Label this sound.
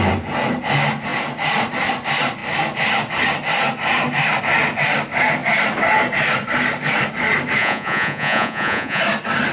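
hand saw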